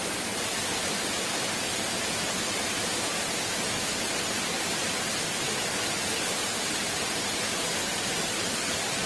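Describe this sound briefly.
Shallow mountain stream flowing over rocks: a steady, even rushing of water.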